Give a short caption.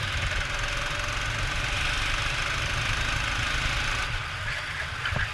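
Kart engine running hard at racing speed, its pitch rising and falling as the kart accelerates down the straights and backs off for the corners.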